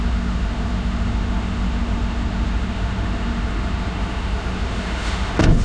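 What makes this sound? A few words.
truck engine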